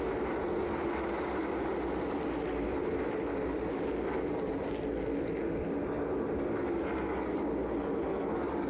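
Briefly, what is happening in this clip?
NASCAR Cup stock cars' V8 engines running at race speed on the oval, many cars blending into one loud, steady drone.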